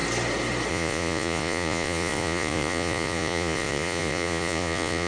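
Steady background machine hum with a regular low throb and a faint high whine held steady throughout.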